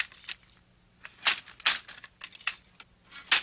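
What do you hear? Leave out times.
Manual hand loom weaving hemp cloth.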